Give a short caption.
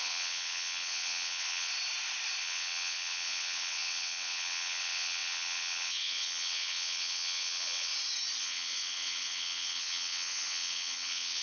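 Electric angle grinder running steadily, its abrasive disc grinding rust off a steel knife blade, with a steady motor whine under the harsh scraping of disc on metal.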